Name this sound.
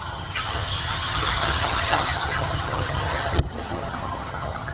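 pouring water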